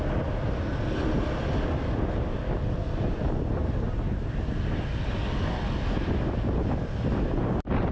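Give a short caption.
Heavy wind buffeting on the camera microphone while riding pillion on a moving motorbike, with road and engine noise underneath.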